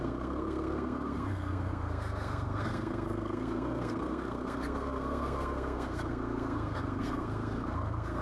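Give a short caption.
Suzuki DR-Z400S's single-cylinder four-stroke engine running on rough dirt trail, its pitch rising and falling with the throttle. Clatter and knocks from the bike jolting over the trail run through it.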